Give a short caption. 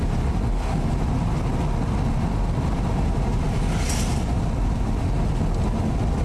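Road noise inside a moving car: a loud, steady low rumble of engine, tyres and wind. Several brief rushes of passing traffic cut through it.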